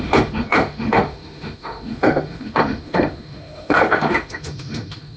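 Wooden knocks and clatter from the bars of a wooden cattle stall being handled, about seven sharp knocks in the first four and a half seconds. A steady high insect hum runs under them.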